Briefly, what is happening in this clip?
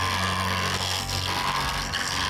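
Spindle roughing gouge cutting a spinning maple blank on a wood lathe.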